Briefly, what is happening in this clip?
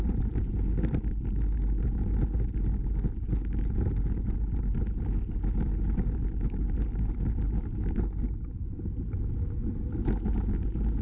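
Steady low rumble of wind buffeting a bicycle-mounted camera's microphone, mixed with tyres rolling over a dirt and gravel trail while riding.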